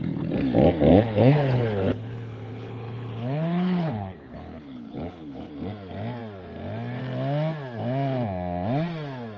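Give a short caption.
Gas chainsaw revving in a series of rising and falling blips.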